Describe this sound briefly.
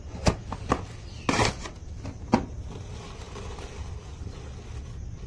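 Scraps of paper and card being handled and fed into a paper fire in a clay chulha.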